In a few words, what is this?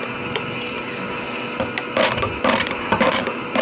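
spoon stirring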